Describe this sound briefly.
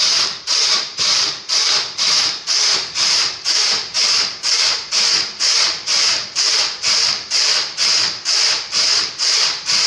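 Domestic flatbed knitting machine carriage pushed rapidly back and forth across the needle bed, knitting one row per pass.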